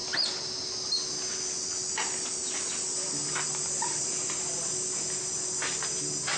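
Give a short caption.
Baby macaque crying out as it is massaged.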